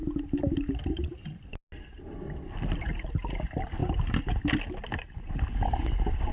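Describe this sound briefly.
Muffled underwater sound picked up by a submerged camera: low rumbling water movement with gurgling bubbles and frequent knocks and bumps.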